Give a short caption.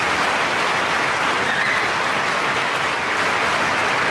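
Audience applause, steady and continuous, with a few faint short chirps over it.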